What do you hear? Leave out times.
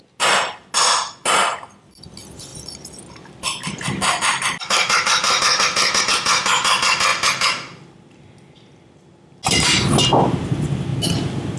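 A fork beating eggs on a ceramic plate.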